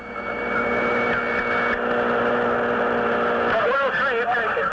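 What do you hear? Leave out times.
FDNY two-way radio traffic: tinny, narrow-band voices in back-to-back transmissions, each cut off abruptly between messages.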